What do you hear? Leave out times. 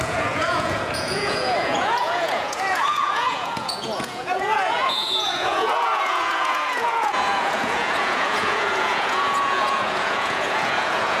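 Live basketball game sound in a gym: many overlapping shouts from players and spectators, with a basketball bouncing on the hardwood and brief high sneaker squeaks.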